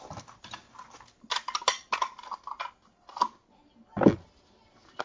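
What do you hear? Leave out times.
Irregular clicks and taps, some in quick clusters.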